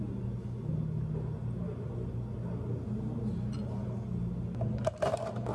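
Ice cubes clinking against a cup in a quick cluster of sharp clicks about four and a half seconds in, over a steady low hum of café equipment.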